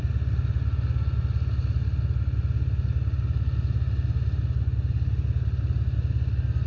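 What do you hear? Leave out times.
John Deere tractor's engine running while its front loader lifts a round hay bale onto a flatbed trailer, under a heavy, steady low rumble.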